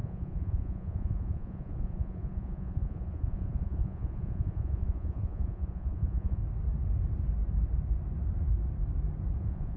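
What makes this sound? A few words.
car wash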